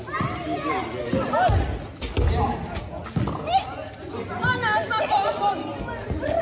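Children shouting and calling to each other while playing football, several voices overlapping, with a couple of loud thumps about one and a half seconds in.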